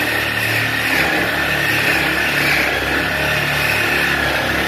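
Angle grinder cutting through the steel frame of an old hay rake: a steady, loud grinding whine that cuts off suddenly near the end.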